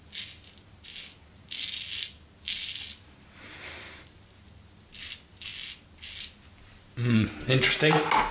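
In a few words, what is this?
razor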